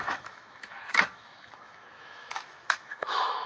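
Kick-starter of a 1977 Suzuki PE250 two-stroke dirt bike being kicked: two strokes of the engine turning over without firing, the first at the start and the second about a second later. A few lighter clicks and rattles follow near the end.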